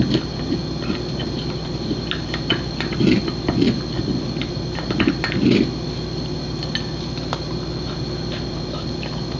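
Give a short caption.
Pembroke Welsh Corgi gnawing a caribou antler.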